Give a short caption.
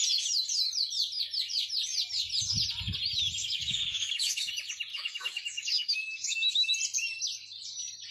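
Yellow-fronted canary (mozambik) singing without a break: a fast, jumbled warble of high chirps and trills.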